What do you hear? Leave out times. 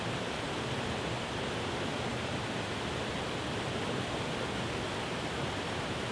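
Small waterfall splashing over rock ledges into a pool, a steady rushing of water that never changes.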